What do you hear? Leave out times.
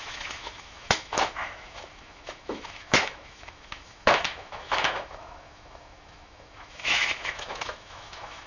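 Irregular knocks and scraping, a chimney inspection camera and its push rod rubbing and bumping against the flue walls and creosote deposits as it is moved along.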